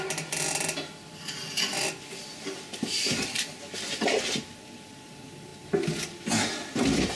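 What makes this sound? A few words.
hand tools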